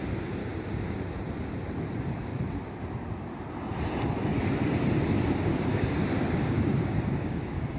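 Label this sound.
ocean waves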